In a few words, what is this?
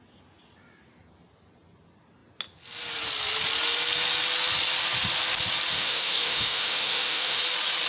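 angle grinder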